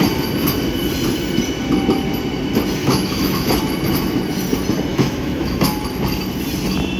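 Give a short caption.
Vande Bharat Express electric multiple-unit trainset rolling past at low speed, its wheels clacking over rail joints and points, with a steady hum underneath.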